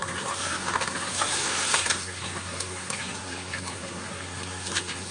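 Tea pouring from a thermos flask into a small glass tea glass, a faint trickle with a few light clicks.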